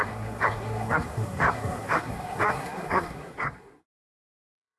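Airedale terrier barking repeatedly at a helper holding a padded bite sleeve, the guarding bark of protection work. The barks come evenly, about two a second, and stop about four seconds in.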